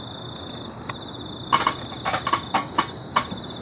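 A cricket chirping in a steady, fast, high pulsed trill. From a bit under two seconds in, a run of sharp, irregular clicks or taps comes in, louder than the cricket.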